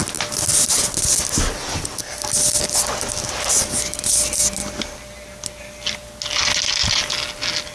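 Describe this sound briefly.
Irregular scratchy rustling and scraping close to the microphone on carpet.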